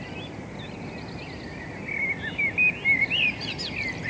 Pflügerstraße, Berlin, Deutschland - Birds at Dawn
If you can't sleep, you can still record - and even at a time when you would normally sleep...
And it's beautiful to do that.
From top floor window to backyard.
On a Sony PCM100 with mics in pan mode
8 June 2020, ~04:00